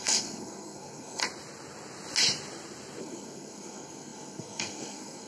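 Paring knife chopping peeled potato on a cutting board: sharp knocks of the blade against the board about half a second, a second and a half, two and four and a half seconds in, the third loudest.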